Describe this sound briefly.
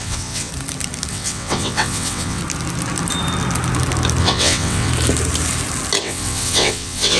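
Metal spatula scraping and clanking against a steel wok as rice is stir-fried over high heat, with a steady sizzle beneath the many quick strokes.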